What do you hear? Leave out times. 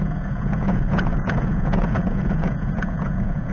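An engine running steadily: a loud, constant low drone, with scattered light clicks and knocks over it.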